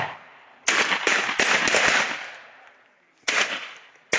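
A string of shotgun blasts: three loud shots in quick succession about a second in, then two more near the end, each trailing off in an echo.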